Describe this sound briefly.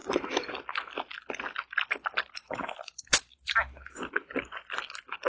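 Close-miked biting and chewing of a whole steamed Korean zucchini (aehobak).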